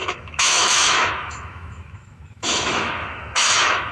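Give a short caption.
Single gunshots from a carbine on a covered range.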